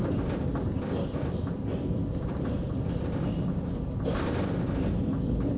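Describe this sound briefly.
Car of the Dresden suspension railway, a cable-hauled hanging railway, running along its overhead track.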